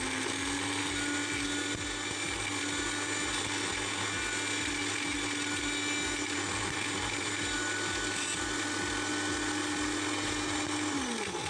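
Electric countertop blender grinding dry baharat spices. The motor comes up to speed with a brief rising whine, runs steadily for about eleven seconds, then winds down in pitch near the end as it is switched off.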